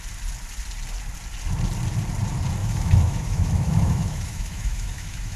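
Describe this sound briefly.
Steady hiss of heavy rain in a strong thunderstorm.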